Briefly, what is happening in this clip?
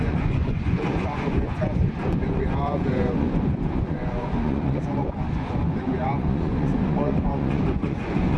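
A man talking over a loud, steady low rumble with a constant hum under it, unbroken throughout.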